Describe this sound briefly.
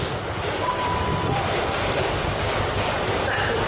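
A High Speed Train (HST) diesel power car approaching, with a steady low engine drone and rail noise that grow slowly louder as it nears.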